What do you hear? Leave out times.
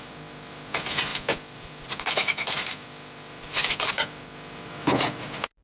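Scattered light clicks and taps over a faint steady hum.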